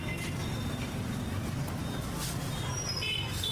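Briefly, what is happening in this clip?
Busy street traffic with motorbike engines running close by and people talking.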